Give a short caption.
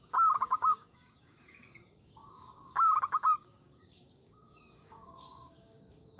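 Zebra dove (perkutut) cooing.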